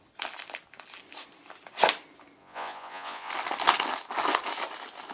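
Christmas wrapping paper crinkling and tearing as a West Highland white terrier worries at a wrapped present with its mouth. The rustles come in irregular spurts, with one sharp, loud crackle about two seconds in and a dense run of crinkling near the end.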